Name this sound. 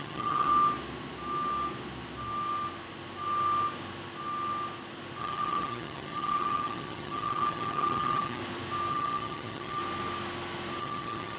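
parrotlet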